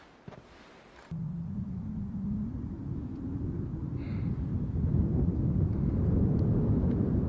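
Wind buffeting the microphone: a low, even rumble that starts suddenly about a second in and slowly grows louder.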